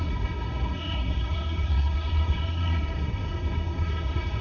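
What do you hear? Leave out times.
Diesel locomotive's air horn sounding two long blasts on one steady pitch.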